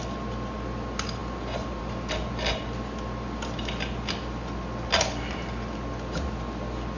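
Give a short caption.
Scattered clicks and knocks of the metal parts of a DeWalt portable band saw being handled on a workbench.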